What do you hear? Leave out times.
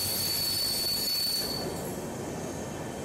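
LHB passenger coaches running through a rail tunnel: continuous wheel-and-rail rumble.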